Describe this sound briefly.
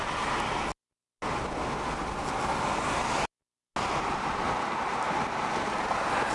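Steady road and wind noise of a moving car, an even rush with no clear engine note.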